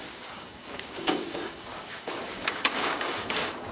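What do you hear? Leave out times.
Irregular rustling and sliding of a large sheet of print media under hands as it is smoothed and lined up on a cold laminator's feed table, with a few sharp clicks.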